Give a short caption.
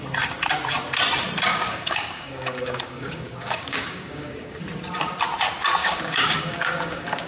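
Giant panda biting and chewing a bamboo shoot.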